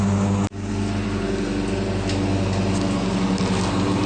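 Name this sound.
motor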